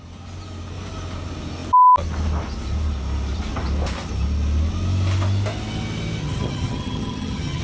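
Low steady rumble of vehicle engine noise, with a short loud single-pitch beep about two seconds in.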